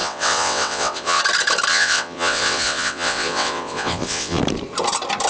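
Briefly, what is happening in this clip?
A brush scraping and rasping up and down inside the clogged heat exchanger cells of an old Bryant gas furnace, in irregular strokes, scouring out built-up debris.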